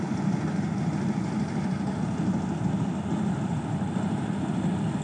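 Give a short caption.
Combine harvester's diesel engine and threshing machinery running steadily as it cuts paddy.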